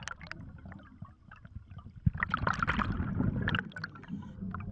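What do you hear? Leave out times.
Scuba diver breathing underwater through a regulator.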